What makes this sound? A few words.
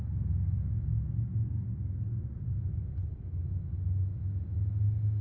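road traffic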